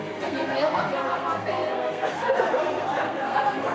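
Indistinct chatter of several voices in a large indoor room, with a brief knock right at the start.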